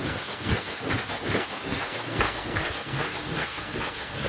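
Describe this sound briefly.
Sped-up scrubbing of a soaked rug with a hose-fed brush on a pole: a steady hiss of spraying water under fast, regular brush strokes.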